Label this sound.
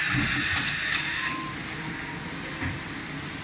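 CNC lathe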